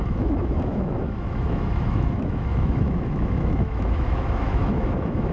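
Wind buffeting the microphone: a steady, loud, low rumble that rises and falls without a pitch.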